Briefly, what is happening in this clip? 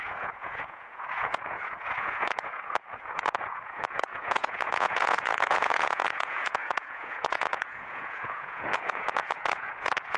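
Continuous rushing noise with dense, crackling clicks: wind and riding noise hitting a camera microphone on a moving bike.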